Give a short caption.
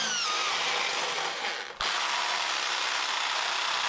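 Round file rasping with rapid strokes around a hole in thin aluminium sheet.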